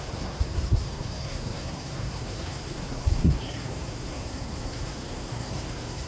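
Steady outdoor background with a faint high, even hiss, broken by two brief low thumps, one about half a second in and one about three seconds in.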